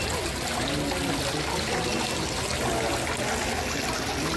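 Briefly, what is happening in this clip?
Water running steadily down a decorative water-wall fountain into its basin, with indistinct voices murmuring underneath.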